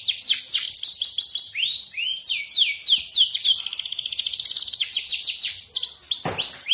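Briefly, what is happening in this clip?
Domestic canary singing continuously: long, fast trills of rapid downward-sweeping high notes.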